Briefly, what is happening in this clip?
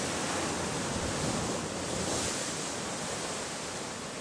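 Ocean surf breaking on a shallow reef.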